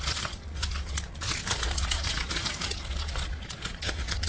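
Clear plastic bag of packaged diamond-painting resin drills being handled and turned over in the hands, giving a run of small irregular clicks and crinkles as the bagged drills shift against each other.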